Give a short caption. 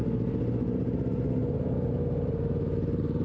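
Motorcycle engine running steadily while riding.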